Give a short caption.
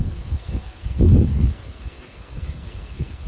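Steady high buzzing of an insect chorus.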